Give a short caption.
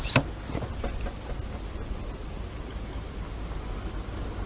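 Steady low outdoor rumble of wind and water on a head-mounted camera's microphone.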